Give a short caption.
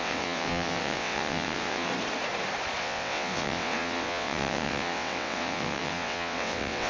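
Heavy tropical-storm rain falling in a steady hiss, with gusting wind rumbling underneath.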